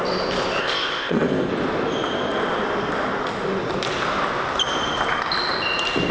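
Table tennis balls clicking off bats and bouncing on tables, a scattered series of short, high pings over the steady murmur of a large hall.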